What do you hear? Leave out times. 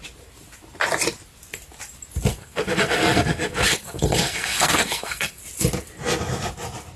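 Paper handling: irregular rustles, light taps and rubbing as folded paper is pressed down and worked with a small card.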